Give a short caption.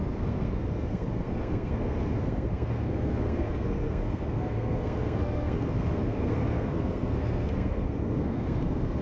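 Fountain 42 Lightning powerboat running at speed: a loud, steady engine drone mixed with the rush of water and wind.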